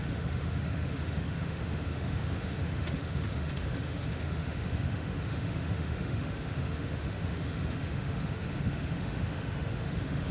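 Steady low rumble of a car idling, heard from inside the cabin, with a few faint clicks of chewing.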